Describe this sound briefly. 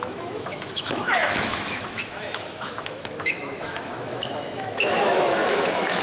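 Table tennis rally: the ball clicks sharply off the bats and the table in an irregular string of hits.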